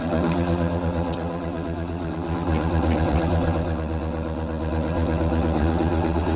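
Milling machine running a 2-inch shell mill through a facing cut on a round metal part: a steady motor hum with the sound of the cut.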